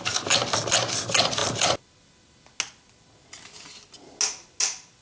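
Hand plane cutting wood on a shooting board: a quick run of short scraping strokes that stops abruptly about one and a half seconds in. A few faint single knocks of wood and tool being handled follow.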